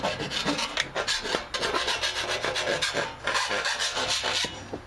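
Flat hand file rasping back and forth along the cut edge of a sheet-metal hood in rapid, repeated strokes, smoothing off a sharp edge.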